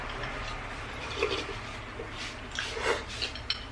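Eating sounds close to the microphone: wet chewing and sipping of soup from a spoon, a few short smacking noises over a steady low hum.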